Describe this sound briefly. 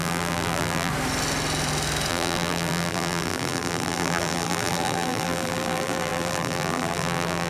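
Doosan Solar 130W-V wheeled excavator's diesel engine running steadily under working load while its bucket digs and dumps sand.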